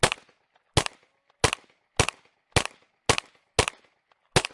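Ruger PC Carbine 9mm semi-automatic rifle firing eight shots in steady succession, about one and a half shots a second.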